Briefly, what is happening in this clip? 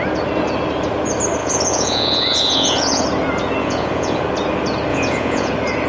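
Several wild birds singing and calling, with rapid trills and repeated short whistled notes that rise and fall, over a faint steady background hum.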